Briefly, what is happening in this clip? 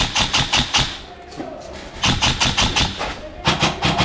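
Airsoft rifle firing full-auto bursts, each a rapid, even string of sharp shots.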